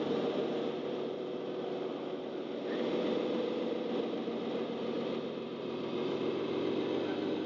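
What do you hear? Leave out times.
RC model truck's sound module playing a diesel truck engine running steadily at low revs.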